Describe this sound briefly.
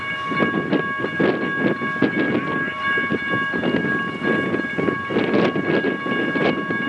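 Freight train heard out of sight: a steady high whine of several tones over an uneven rumble.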